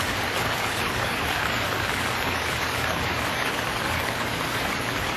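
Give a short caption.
Steady rain falling, an even hiss of drops that holds at one level throughout.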